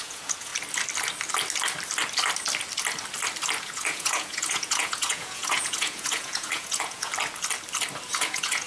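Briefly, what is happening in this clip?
Dog lapping liquid soup from a bowl.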